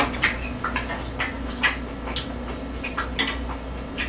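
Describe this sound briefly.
Close-miked chewing of grilled pork belly.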